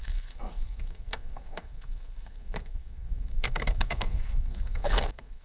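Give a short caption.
Wind rumbling low on the microphone.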